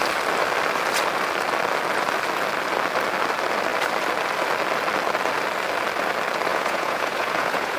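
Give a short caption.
Steady rain falling on shallow floodwater and grass, with a few brief sharp clicks and splashes scattered through it.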